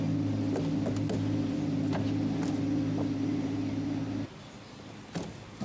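A steady low motor hum that cuts off suddenly about four and a half seconds in, with several sharp knocks over it. Near the end come a few lighter knocks as feet land on the wooden slide ladder.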